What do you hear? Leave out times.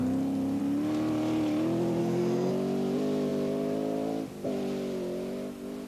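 Triumph TR7 V8 rally car's engine at full throttle on loose gravel. After a brief blip and a short crackle early on, the pitch climbs in steps as it pulls away.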